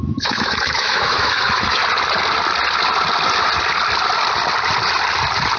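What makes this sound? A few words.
pouring water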